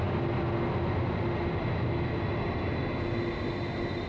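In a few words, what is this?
tram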